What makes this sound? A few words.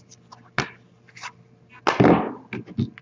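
card pack wrapper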